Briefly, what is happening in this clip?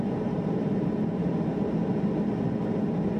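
Steady cabin noise of a moving car: engine hum and tyre noise on the road, heard from inside the car.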